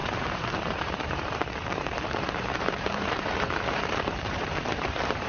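Steady rain falling, with many close raindrops ticking sharply.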